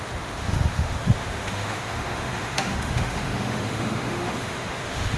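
Small tabletop etching press being hand-cranked, its bed rolling under the steel roller to print a monotype: a low steady rumble, with a few knocks about a half to one seconds in.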